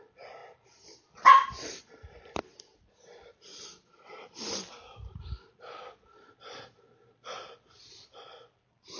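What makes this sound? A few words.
breathing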